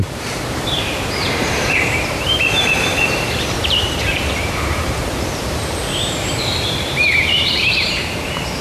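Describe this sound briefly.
Forest ambience: scattered short bird calls and chirping phrases from several songbirds over a steady background hiss.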